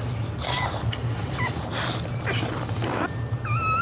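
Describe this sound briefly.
Dog in labour whining.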